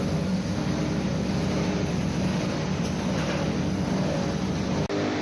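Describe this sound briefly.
CRL800 copper wire granulator line running, its vibrating separator table sorting copper granules: a loud, steady mechanical drone with a regularly pulsing hum.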